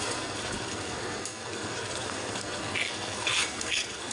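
Mutton sizzling steadily as it fries in oil in a pot. From about three seconds in, several short scraping strokes as crushed ginger is scraped out of a stone mortar into the pot.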